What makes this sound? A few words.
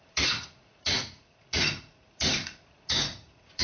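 axe strikes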